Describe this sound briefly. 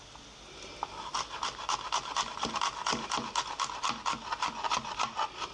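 Kitchen knife chopping scallion and onion on a cutting board.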